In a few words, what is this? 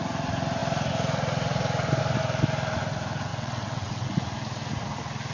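engine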